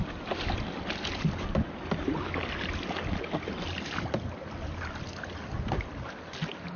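Oars of a small rowed dinghy dipping and splashing, with irregular knocks from the rowing.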